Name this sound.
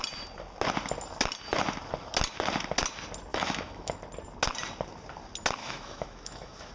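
handgun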